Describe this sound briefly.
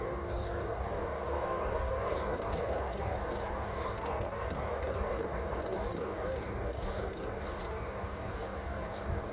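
Common kingfisher calling.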